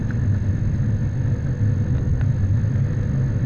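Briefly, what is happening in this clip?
Airliner cabin noise heard at a window seat: the jet engines and the airflow over the fuselage and extended flaps make a steady, even rumble during the descent on approach, with a faint steady hum above it.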